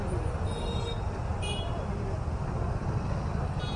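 Busy street traffic with a steady low rumble and voices of a crowd, cut by short high vehicle-horn toots: two about a second apart near the start and another near the end.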